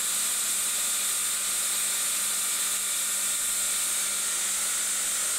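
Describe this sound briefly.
Pressurised flushing fluid and gas blowing out of an air conditioner's refrigerant line into a plastic bottle: a loud, steady hiss, with a steady low hum underneath. It is the flushing stage that blows the old yellow oil and dirt out of a choked capillary tube.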